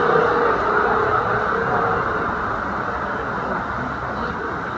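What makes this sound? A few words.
traffic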